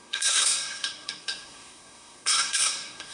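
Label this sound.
metal parts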